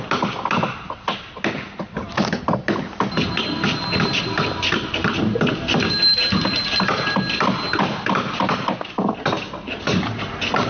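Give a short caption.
Hammering on wood in wooden-boat building.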